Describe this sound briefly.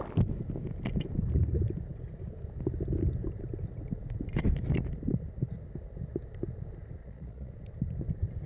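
Muffled underwater rumble of seawater sloshing around a camera held just below the surface.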